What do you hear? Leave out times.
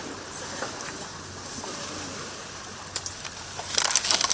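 Dry twigs, reeds and debris crackling and rustling as litter is pulled out of a tangle of driftwood and branches.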